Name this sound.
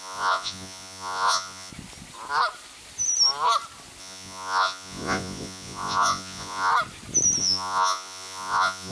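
goose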